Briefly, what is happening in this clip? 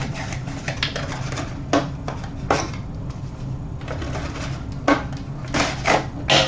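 Hands opening a metal trading-card tin and its packaging: scattered clicks, taps and short scrapes of metal, plastic and cardboard.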